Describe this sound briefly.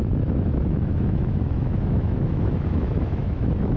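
Harley-Davidson V-twin motorcycle running along the road, heavily covered by steady wind buffeting on the microphone.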